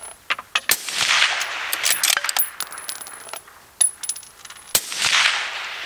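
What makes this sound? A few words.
rifle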